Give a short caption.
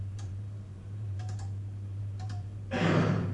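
Microwave oven running with a steady low hum.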